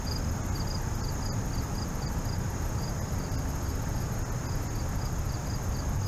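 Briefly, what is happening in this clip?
Insects singing.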